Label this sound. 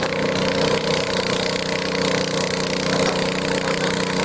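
tractor engine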